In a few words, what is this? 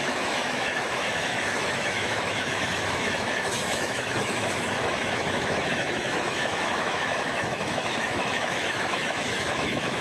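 passing train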